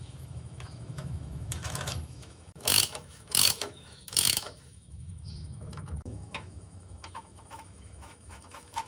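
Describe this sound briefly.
Small metal engine parts and fittings clicking and clinking as they are handled and fitted onto an engine.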